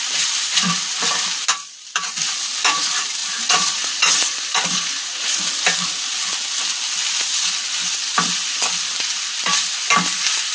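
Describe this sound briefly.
Chicken breast and vegetables sizzling in oil in a stainless steel pan, stirred with a wooden spatula that knocks and scrapes against the pan at an irregular pace.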